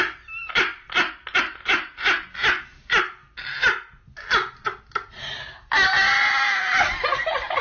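A woman laughing loudly in rapid, even bursts, about two or three a second. For the last two seconds it turns into a long, high-pitched squeal of laughter.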